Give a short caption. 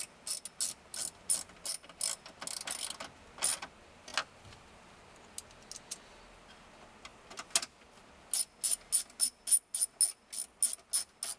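Ratcheting screwdriver clicking as it drives in the screws that secure a stereo mounting kit into the dash.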